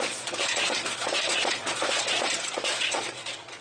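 Homemade steel-frame go-kart rattling and clanking with quick, irregular clicks and knocks as a person stands on it and shifts his weight on its soft suspension, its loose, not yet fully bolted parts knocking.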